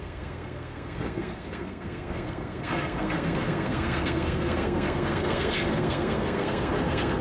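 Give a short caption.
Class 03 diesel shunter moving slowly along the station track: its Gardner diesel engine running and its wheels clicking over the rail joints.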